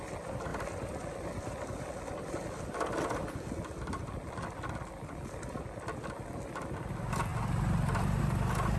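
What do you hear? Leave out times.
Motor vehicle engine running while travelling along a rough country road, with road and wind noise.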